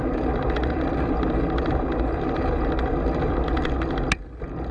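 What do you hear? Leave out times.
Bicycle riding noise picked up by a GoPro.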